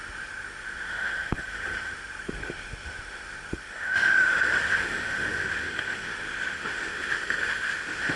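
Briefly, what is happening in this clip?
Shallow sea water sloshing and gurgling around a wading angler's legs.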